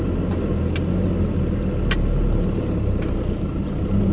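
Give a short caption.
Four-wheel drive's engine running steadily under load as it climbs a steep, rocky dirt track, heard from inside the cab, with scattered clicks and knocks over the drone.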